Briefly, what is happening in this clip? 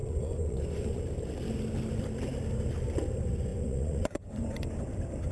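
A boat's engine running steadily with a low drone.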